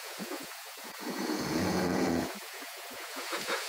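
A sleeping person snoring faintly: one low snore lasting about a second, near the middle.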